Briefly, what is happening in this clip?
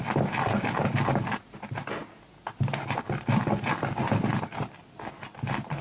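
Foamy dish-soap slime stirred with a spatula in a glass bowl: rapid wet clicks and squelches as the mixture whips up fluffy.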